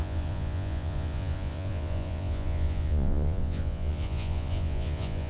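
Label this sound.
fishing tool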